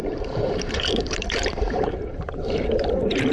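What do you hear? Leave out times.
Muffled underwater gurgling and bubbling heard with the microphone submerged in a river, with many small crackles.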